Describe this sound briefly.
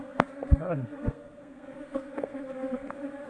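Honeybees buzzing around the hive, a steady hum throughout. Over it come a series of sharp clicks and knocks as the plastic queen-cell protector cage is twisted and fitted.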